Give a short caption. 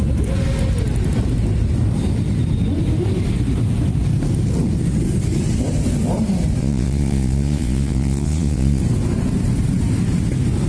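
A long stream of motorcycles riding past at low speed, their many engines running together loudly and steadily, with single bikes now and then revving up and dropping back in pitch.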